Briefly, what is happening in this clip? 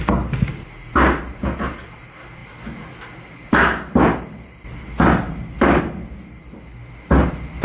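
Crickets calling steadily, with a string of sharp knocks and thumps.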